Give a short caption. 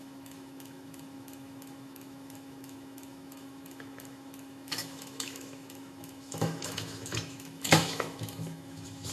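Rapid, even ticking from a faulty 12 V 10 A switch-mode power supply over a steady low hum: the supply is cycling instead of running, with low, fluctuating output, a fault the repairer places on the secondary side.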